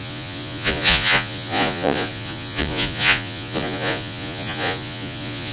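A run of irregular light clicks and knocks over a steady low hum, the two sharpest about a second in.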